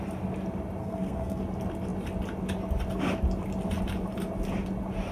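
A knife scraping along raw chicken bone and the wet squish of flesh being pulled away from the carcass as the bird is deboned, in faint, irregular little clicks and squelches.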